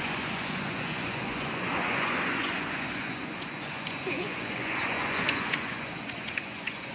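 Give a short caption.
Road traffic: cars passing one after another on a busy street, each swelling and fading.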